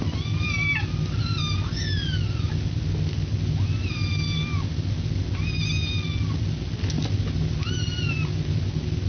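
Kittens mewing: about six high-pitched mews, each under a second, several sliding down in pitch, over a steady low hum.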